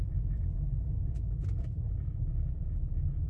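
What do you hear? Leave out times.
Steady low rumble of a car driving slowly along a paved street, its engine and tyre noise.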